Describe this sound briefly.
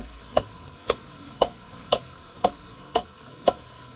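Heavy butcher's cleaver chopping meat on a round wooden chopping block.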